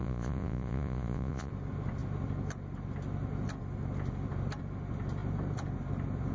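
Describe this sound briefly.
A car engine idling steadily, with faint light clicks and creaks from a hydraulic floor jack being pumped by its handle to tilt a trailer deck.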